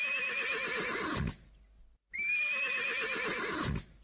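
Horse whinnying twice: two matching high, quavering neighs about a second and a half each, each trailing off at the end.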